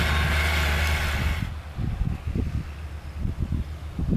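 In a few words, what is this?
tractor engine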